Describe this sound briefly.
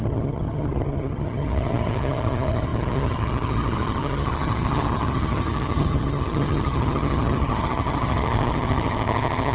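BMW F650 motorcycle riding with engine, wind and road noise on the rider's camera.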